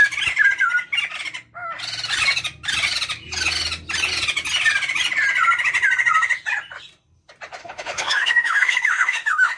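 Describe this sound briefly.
A male and female Sumatran laughingthrush calling together in loud bouts of rapid, chattering 'laughing' notes.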